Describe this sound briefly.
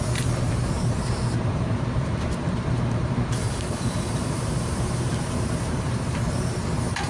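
TIG welding arc on steel giving a faint steady hiss over a constant low hum.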